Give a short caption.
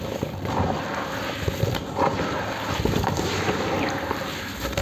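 Damp cement lumps being squeezed and crumbled by hand into a bowl: a continuous gritty crunching and crackling, with a few sharper crunches.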